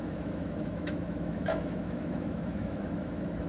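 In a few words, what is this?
backhoe loader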